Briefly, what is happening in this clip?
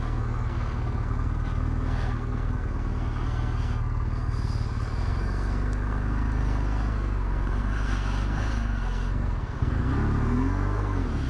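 BMW R1200GS boxer-twin engine running steadily as the motorcycle rides slowly along a street, heard from the handlebars.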